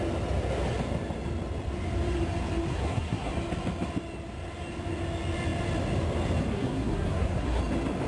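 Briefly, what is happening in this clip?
Freight train passing close by.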